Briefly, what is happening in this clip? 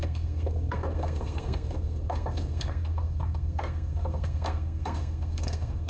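Hand ratchet with a Torx T25 bit clicking in quick runs as screws are backed out.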